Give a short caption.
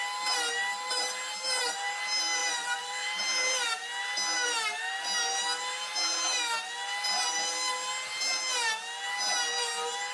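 Electric hand planer shaving the surface of a rough hardwood slab.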